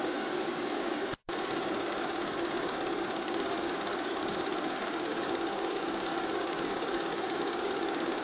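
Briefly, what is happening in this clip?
Steady mechanical whirring and clatter of a film projector running, with an even pitch that does not change.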